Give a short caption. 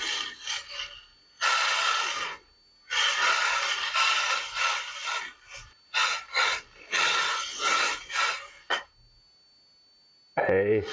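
Two 1:43-scale RC drift cars driven hard: small electric motors whining and tyres rasping across the surface as the cars accelerate, slide and spin.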